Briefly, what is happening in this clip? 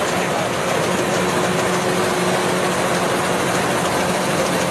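Kubota DC-93 combine harvester running steadily as it cuts and threshes rice: a constant drone of the diesel engine and threshing machinery.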